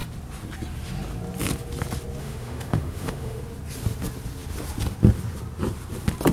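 A puppy digging and scratching at a fabric dog bed with its paws: scattered scuffs and rustles, with a louder thump about four and a half seconds in.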